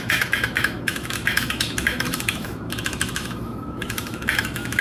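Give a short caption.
Typing on a Keychron Q2 mechanical keyboard with Gateron G Pro brown switches.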